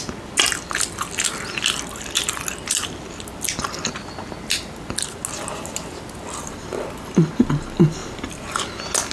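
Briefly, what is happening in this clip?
Close-miked chewing and biting of sauced, battered orange chicken: crunches and wet mouth clicks.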